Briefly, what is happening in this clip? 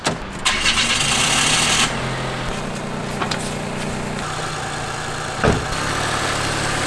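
A small hatchback's engine idling steadily.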